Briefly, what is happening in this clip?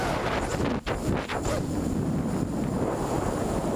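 FPV racing quadcopter's four Emax 2205 2300 kV brushless motors spinning three-blade 5-inch props, a buzzing whine that rises and falls with the throttle.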